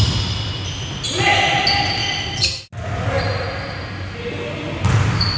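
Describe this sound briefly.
Basketball game on a hardwood gym floor: the ball bouncing, sneakers squeaking and players' voices, all echoing in a large hall.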